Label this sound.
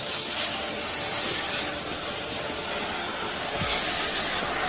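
vacuum cleaner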